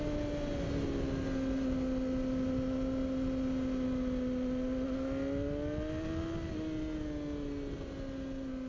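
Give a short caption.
Suzuki GSX-R sport bike's inline-four engine heard from the rider's seat while riding.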